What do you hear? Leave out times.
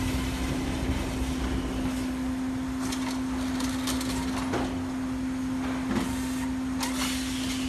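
Hurdle circular sawmill running with a steady hum.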